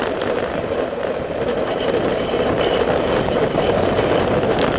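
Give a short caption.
Steady rushing noise from a bicycle rolling along a paved trail: wind over the bike-mounted microphone and tyre noise on the asphalt. Brief light clicks and rattles come through now and then.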